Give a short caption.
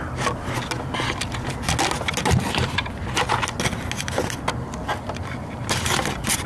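Irregular metallic clicks, knocks and scrapes of hand tools and parts being worked deep in a truck's engine bay at a spark plug well, over a low steady hum.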